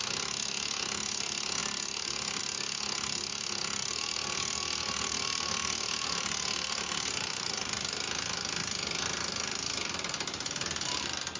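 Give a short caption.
Cordless drill driving a ShortCut auto-glass winder, reeling in cutting cord that slices through the urethane bead holding a pickup's back glass.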